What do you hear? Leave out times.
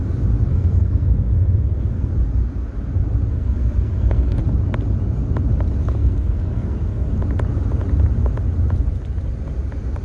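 Steady low road and engine rumble heard inside the cabin of a moving van-type car.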